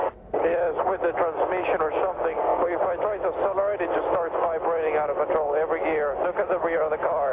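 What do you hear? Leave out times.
Speech over a race team's two-way radio, the voice thin and cut off at top and bottom.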